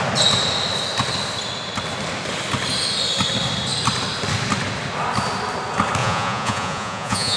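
Indoor futsal game in a large sports hall: the ball being kicked and bouncing on the court, with short high squeaks of shoes on the floor and players calling out now and then.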